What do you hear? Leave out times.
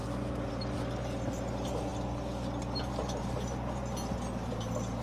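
Draft horse team pulling hay wagons over a grassy field: irregular clopping of hooves and knocks and rattles of the wagons over a steady low hum.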